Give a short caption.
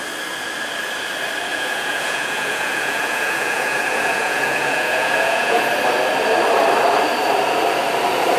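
Taipei Metro C381 subway train pulling out of the station.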